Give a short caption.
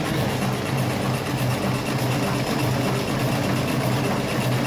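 Electric cigarette filling machine running steadily: a low, even motor hum with a fast, regular light clatter from its filling mechanism, a machine described as extremely quiet.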